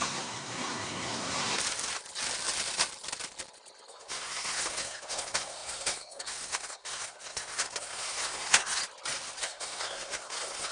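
Woven plastic cement sacks rustling and crumpling as they are dragged aside, then a broom sweeping a dusty concrete floor in quick, scratchy strokes.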